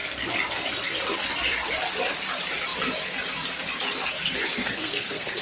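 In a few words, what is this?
running water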